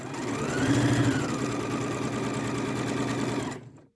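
Necchi 102D electric sewing machine stitching: the motor speeds up in the first second with a rising whine that then eases to a steady run, and it stops near the end.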